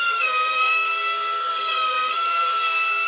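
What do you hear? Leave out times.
Table saw motor running with a high, steady whine. Its pitch sags each time the blade bites into the hardwood block and climbs back as the cut frees up, repeated over several passes that cut notches.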